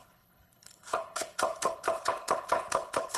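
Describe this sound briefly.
Chef's knife chopping onion on a wooden cutting board.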